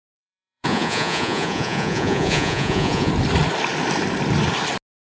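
Water churning in the propeller wash at the stern of a wooden ship under electric propulsion: a steady rush that starts about half a second in and cuts off suddenly near the end.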